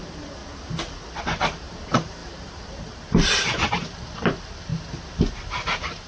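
Soft, irregular taps and scrapes of a round cutter pressed through rolled pastry dough onto the work surface, about five knocks, the loudest a little over two and a half seconds in with a brief scrape after it.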